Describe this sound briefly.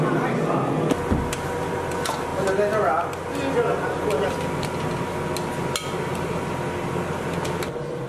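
Busy noodle-shop ambience: clinks and knocks of steel bowls, ladles and crockery over a steady hum and indistinct voices in the background.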